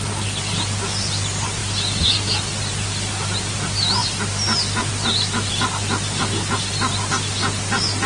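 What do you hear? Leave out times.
Birds calling, most likely waterfowl.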